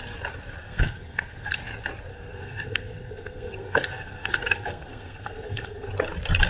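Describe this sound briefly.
Bicycle in motion.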